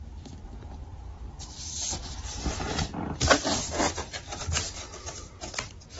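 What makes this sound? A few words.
record packaging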